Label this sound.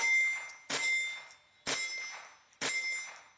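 rifle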